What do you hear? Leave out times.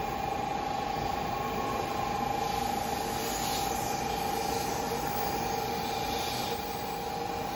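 JR West N700 series Shinkansen, 5000-subseries set K3, pulling out of the platform and gathering speed as its cars slide past.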